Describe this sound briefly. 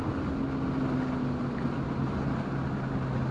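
2019 VW Golf R's turbocharged 2.0-litre four-cylinder, Stage 2 tuned, running under way with a steady engine note.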